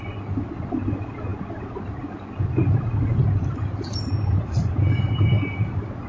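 Armoured cable being bent and twisted by hand to break away its scored outer sheath: a low rubbing, handling rumble that grows louder about two seconds in, with a few faint clicks.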